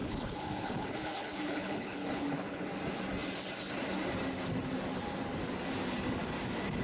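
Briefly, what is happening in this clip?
A Comeng electric suburban train passes close by at speed, with a steady rumble of steel wheels on the rails and a steady hum.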